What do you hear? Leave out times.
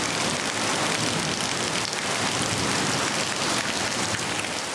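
Heavy rain falling on tiled roofs.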